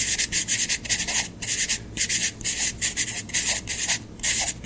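Pencil scratching across paper in a quick run of short writing strokes, faint, cutting off suddenly near the end.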